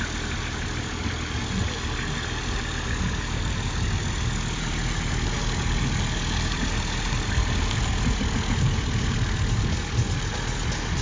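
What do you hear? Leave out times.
Toyota Coaster microbus engine running as the bus pulls away and drives slowly past, with a steady low rumble that grows gradually louder as it comes near.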